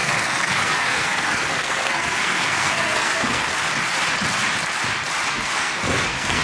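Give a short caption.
Arena audience applauding steadily.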